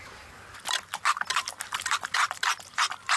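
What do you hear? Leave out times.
Metal spoon beating an egg mixture in a clay bowl: a few scattered taps.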